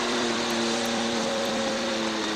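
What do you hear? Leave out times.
Pulling tractor's engine running flat out under heavy load while it drags a weight-transfer sled, a loud, steady, held note.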